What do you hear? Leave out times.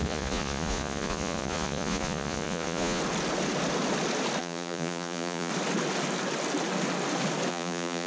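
Shallow stream rushing over small rapids: a steady, even rush of water.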